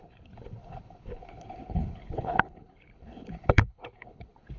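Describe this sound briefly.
Underwater camera picking up irregular knocks, clicks and scrapes as it is handled and bumped about while the diver moves close to rocks.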